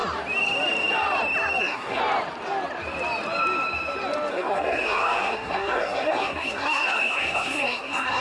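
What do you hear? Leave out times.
Crowd of marching protesters, many voices talking and shouting at once, with short, high-pitched held calls cutting through.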